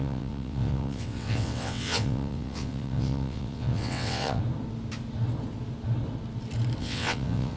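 Trowel scraping sealing adhesive across a board in a corner and combing it with a notched trowel: a few short rasping strokes, the longest about four seconds in. A steady low pulsing hum runs underneath.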